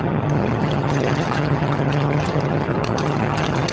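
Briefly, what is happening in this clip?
Wind rushing and buffeting over the camera microphone, a steady loud noise.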